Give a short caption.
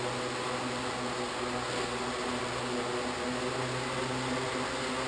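Quadcopter's MK brushless motors and propellers spinning on the ground after arming, a steady hum with several level tones that grows slowly louder ahead of take-off.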